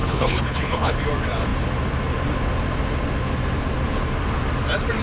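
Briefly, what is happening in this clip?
Semi truck cab interior noise at highway speed: a steady low drone of the diesel engine and road, with a few short bits of voice.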